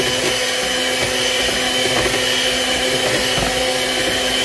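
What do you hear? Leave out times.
Electric hand mixer running steadily, its beaters whisking chocolate cake batter in a bowl, with a few faint clicks.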